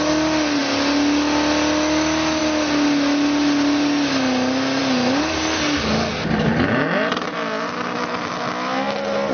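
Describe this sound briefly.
Drag cars doing burnouts, one after another.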